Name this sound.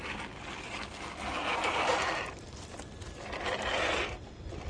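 RC car motor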